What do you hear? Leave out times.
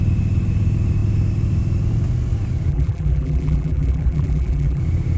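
Touring motorcycle engine running steadily while cruising, heard from the rider's seat.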